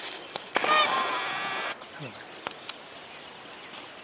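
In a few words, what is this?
insect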